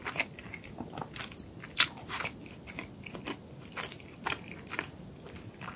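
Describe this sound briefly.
Close-miked mouth biting and chewing crusty pastry, with many sharp, irregular crunches and crackles throughout, recorded for eating ASMR.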